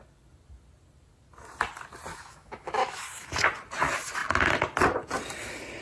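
Pages of a hardcover picture book being handled and turned: paper rustling and flapping, with a sharp tap about one and a half seconds in.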